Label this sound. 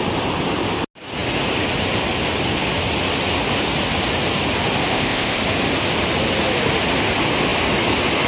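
waterfall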